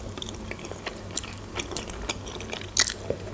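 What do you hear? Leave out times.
A person biting and chewing grilled chicken eaten by hand, a series of short sharp clicks.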